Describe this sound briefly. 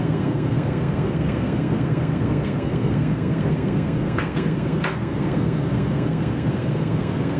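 Inside a JR Central KiHa 75 diesel railcar under way.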